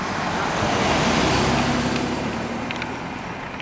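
Wind rushing over a camcorder microphone that has no wind cover, swelling about a second in and easing off toward the end.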